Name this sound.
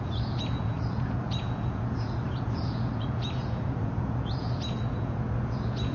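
songbird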